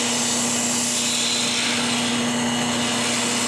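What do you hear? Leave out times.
Wood lathe motor humming steadily while a hand-held turning tool cuts into the inside of a spinning hard hickory blank, a continuous rough scraping hiss of shavings being cut. The hiss comes and goes as the tool is pushed in and eased off.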